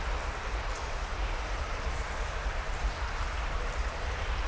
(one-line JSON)
{"title": "Vilvoorde, Belgium - Underground river", "date": "2017-12-10 07:45:00", "description": "Sound of the very dirty underground river called Senne, or Zenne in dutch. It's a large underground tunnel where a crappy river is flowing below the city.", "latitude": "50.93", "longitude": "4.42", "altitude": "12", "timezone": "Europe/Brussels"}